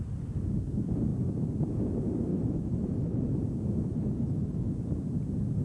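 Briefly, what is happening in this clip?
Wind buffeting an outdoor camcorder microphone: a steady low rumble that swells and eases.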